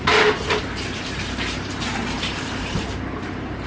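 A metal pan set down with a sharp clank that rings briefly, a lighter second knock just after, then low clattering and handling noise.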